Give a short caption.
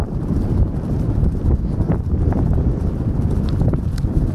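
Racehorses galloping on grass turf, their hoofbeats a rapid, continuous drumming heard from the saddle of one of them, under a heavy low wind rumble on the microphone.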